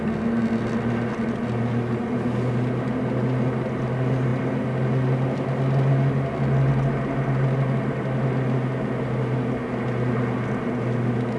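Car engine and road noise heard inside the cabin while driving: a steady low drone whose pitch wavers a little, over an even rush of tyre noise.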